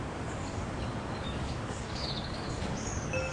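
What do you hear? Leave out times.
European goldfinch giving short, high chirps and twitters over a steady background hiss.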